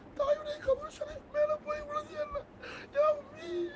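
A man's voice weeping as he recites, in short high-pitched, wavering phrases broken by sobs.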